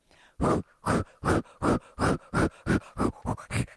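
A person blowing hard in rapid puffs of breath, about ten in a row, quickening a little toward the end: a puppeteer voicing a puppet blowing at a flower.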